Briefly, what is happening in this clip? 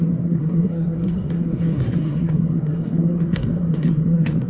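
A steady low hum, with scattered light clicks and taps from the small screws and plastic parts of a GEPRC CineLog35 drone's frame and prop guards being handled by hand during repair.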